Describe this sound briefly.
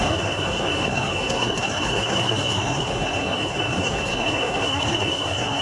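Two Class 20 diesel locomotives running at the head of a train, with a steady high-pitched whistle over the engine sound.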